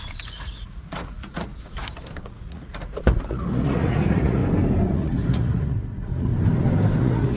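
Van side door being opened: light clicks and jingles, a sharp latch click about three seconds in, then a loud low rushing noise that lasts until a last click near the end.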